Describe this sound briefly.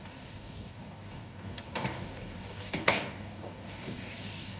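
Kitchen tap running into a sink as dishes are washed by hand, with several sharp knocks of dishware against the sink.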